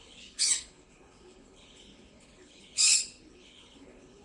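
Pineapple green-cheeked conure giving two short, loud calls about two and a half seconds apart, the second slightly louder.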